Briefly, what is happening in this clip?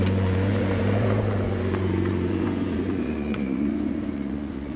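Sports car engines driving slowly past one after another.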